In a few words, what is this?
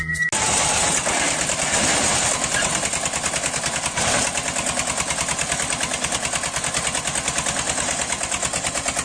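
tractor engine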